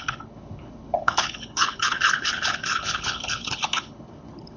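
Half-inch ratcheting wrench clicking rapidly as it backs off the nut on a battery tie-down strap. A short run of clicks at the start, then a steady run of fast clicks for about two and a half seconds, and one sharp click near the end.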